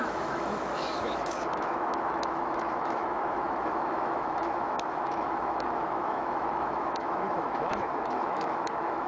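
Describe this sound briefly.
Steady drone of an aircraft cabin in flight: engine and airflow noise heard from inside the plane.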